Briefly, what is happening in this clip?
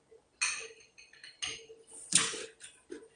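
Eating sounds: a metal fork and spoon clinking and scraping in a glass bowl of beans, mixed with chewing.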